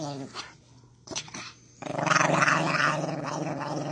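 Chihuahua growling in low, pulsing grumbles. It stops about half a second in and starts again, louder, about two seconds in.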